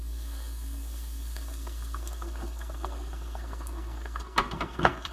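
Walleye pieces frying in a deep fryer's hot oil: a steady bubbling hiss, with two sharp knocks near the end.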